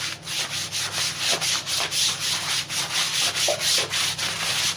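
Hand scrub brush scrubbing a wet plastic sheet in quick, rapid back-and-forth strokes.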